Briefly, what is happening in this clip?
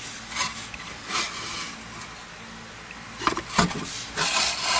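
Handling noise from a hand touching and turning a desktop model airliner on its stand.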